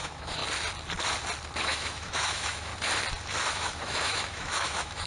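Footsteps crunching and rustling through dry fallen leaves at a steady walking pace, about a step every half second.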